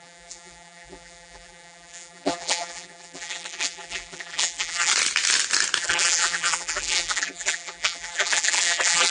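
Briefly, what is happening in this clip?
Foil wrappers of counterfeit Pokémon booster packs being torn open and crinkled by hand.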